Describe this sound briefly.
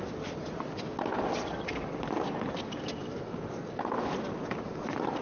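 Tennis rally.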